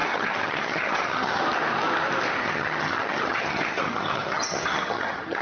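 Audience applauding: many hands clapping together at a steady level, with a brief high squeak about four and a half seconds in.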